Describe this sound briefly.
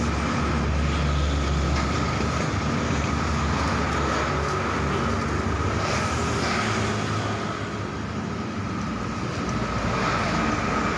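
An engine running steadily, with a low hum and a steady high tone through it.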